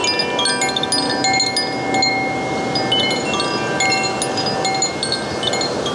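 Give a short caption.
Koshi chime, a bamboo tube with tuned metal rods struck by an inner clapper, swung by hand on its cord. It rings in a continuous run of overlapping bright tones over a steady background rush.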